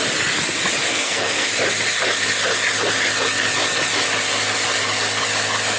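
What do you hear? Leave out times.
Pressure washer lance spraying water onto a van's foam-covered panels, rinsing the snow foam off, a steady hiss of spray over the low, even hum of the pressure washer running.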